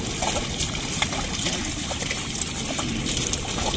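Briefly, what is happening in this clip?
A pair of bullocks and their plough wading through a flooded paddy field: irregular splashes and squelches of hooves and plough in water and mud, over a steady low rumble.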